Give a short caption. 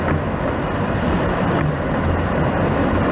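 New York City Subway train running on an elevated track, heard from aboard.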